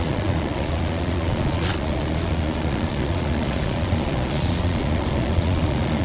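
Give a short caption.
Steady outdoor background noise, mostly a low rumble, with a faint, steady, high insect trill.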